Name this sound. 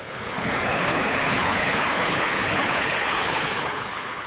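train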